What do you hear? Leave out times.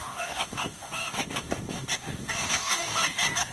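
Bantam chickens clucking and calling while pecking at shredded lettuce, with many quick beak taps on the ground among the calls.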